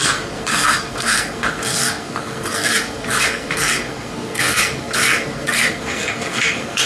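The front drag knob (spool nut) of a Ryobi Excia MX 300 spinning reel being unscrewed by hand, giving a short rasp with each twist, about two a second. The rasps stop shortly before the end as the knob comes off.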